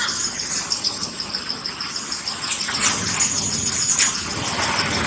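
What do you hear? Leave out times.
Insects chirring steadily in a fast, high, pulsing trill.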